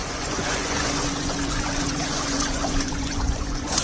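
Pond water rushing out under pressure through an opened sluice gate, a steady even rush of flowing water. A faint steady hum runs through the middle, and there is a short click near the end.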